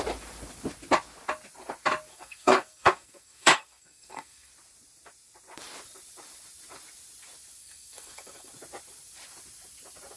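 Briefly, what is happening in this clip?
Metal clinks and knocks as tappet followers are lifted out of a Gardner 6LXB diesel engine block.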